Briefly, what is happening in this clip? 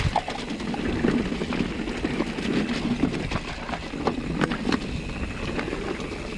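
Wind rumbling on the microphone outdoors, with scattered irregular knocks.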